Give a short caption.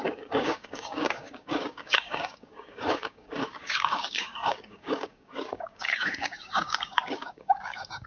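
Close-miked crunching and chewing of food, a dense run of crackly bites and crunches throughout.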